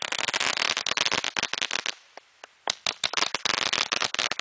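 Consumer fireworks going off in rapid, crackling pops, dense and continuous. They break off for under a second about two seconds in, then resume.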